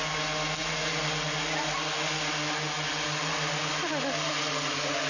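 A 3D-printed quadcopter's four Emax MT3515 brushless motors turning 15-inch carbon propellers while it hovers: a loud, steady, even-pitched hum of motors and props.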